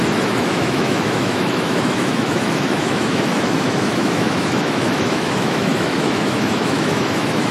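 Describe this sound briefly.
Waterfall: water pouring down in a steady, unbroken rush that never changes.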